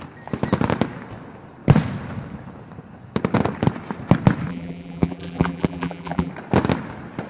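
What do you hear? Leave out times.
Fireworks display.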